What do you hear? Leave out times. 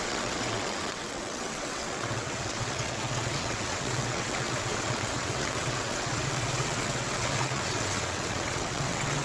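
Shallow, fast-flowing river rushing over rocks and gravel close by, a loud, steady wash of water.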